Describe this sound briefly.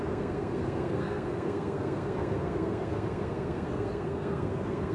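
Steady hum of ship machinery, heard on an open deck, with faint indistinct voices now and then.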